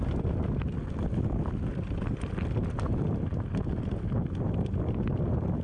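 Wind buffeting the microphone of a bike rider's camera in a steady low rumble, with scattered knocks and rattles from riding over a rough trail.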